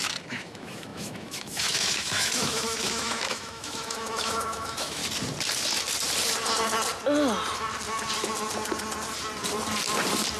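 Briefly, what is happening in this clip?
Buzzing of flies.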